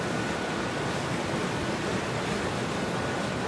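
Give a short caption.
Steady wash of wind and open-water noise.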